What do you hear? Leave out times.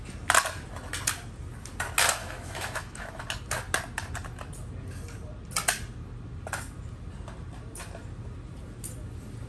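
Gunshots from rifles fired along a firing line: many irregular single shots at varying loudness, some overlapping, a dozen or so loud sharp cracks among fainter, more distant ones.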